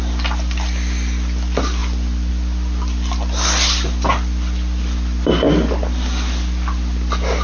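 A steady low electrical hum, with a sip of stout from a glass about halfway through and a short voiced sound soon after.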